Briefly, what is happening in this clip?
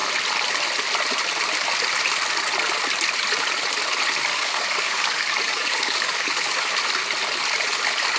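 Small natural waterfall, water cascading and splashing in an even, steady rush.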